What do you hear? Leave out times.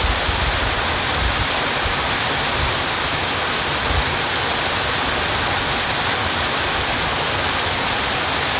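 Two-tier waterfall pouring and splashing at its base: a constant, even rush of falling water. An uneven low rumble from wind on the microphone comes and goes underneath.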